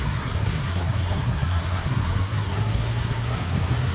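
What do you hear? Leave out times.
A truck engine idling steadily with a low rumble.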